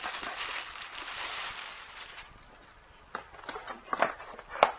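Thin plastic carrier bag rustling and crinkling as a box is pulled out of it, for about three seconds, followed by a few light taps as the box is handled.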